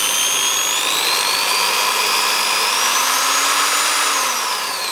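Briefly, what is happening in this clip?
ProEkco EP6411 700 W electric polisher running free with a sanding disc fitted.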